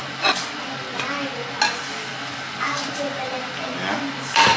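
Spatula scraping and tapping in a non-stick frying pan while turning a pancake, with a few sharp clicks. Two louder knocks near the end come as the pan is tipped over a plate and the pancake is slid off.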